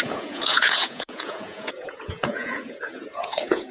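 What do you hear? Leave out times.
Close-miked eating of chicken curry and rice by hand: biting, chewing and wet mouth clicks.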